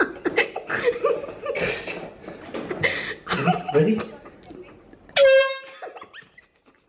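Hushed voices and giggling, then a single loud horn blast at one steady pitch, about half a second long, near the end.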